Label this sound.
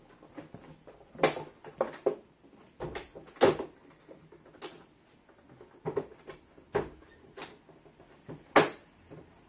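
bike trainer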